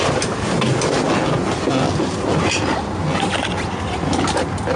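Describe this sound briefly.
Irregular knocks, clicks and rustling as the cab door of a Ford bus is opened and someone climbs out and walks to the front.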